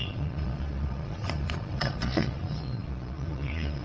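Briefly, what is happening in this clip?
A few sharp plastic clicks.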